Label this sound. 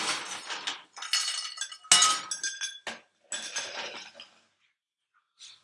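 ice in glass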